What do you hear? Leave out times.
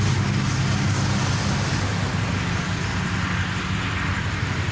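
A steady low engine hum with a hiss over it, like motor traffic, slowly fading.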